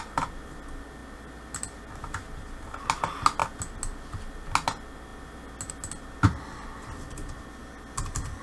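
Irregular keystrokes and clicks on a computer keyboard as commands are entered, with one louder knock about six and a half seconds in.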